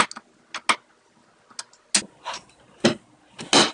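Irregular sharp clicks and knocks of hand work on small metal hardware and wooden parts: a screwdriver working a nut and washer in a plywood bracket, and a sander drum being handled in its plywood frame. The loudest knock comes near the end.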